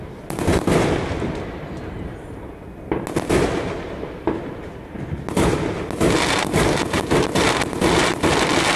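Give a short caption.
Fireworks going off.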